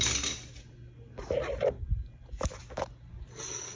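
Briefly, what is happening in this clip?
Steel hand tools, a 5/8 wrench and locking pliers, clinking and knocking against each other and the metal mower deck: a string of separate sharp clinks.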